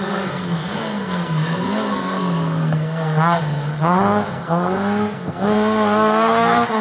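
Rally car's engine revved hard through a corner, its pitch climbing and dropping several times with throttle and gear changes. A single sharp crack a little before the middle is the loudest moment.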